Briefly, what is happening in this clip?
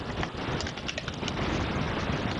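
Computer keyboard being typed on at a fast, steady tempo: a faint, irregular stream of keystroke clicks.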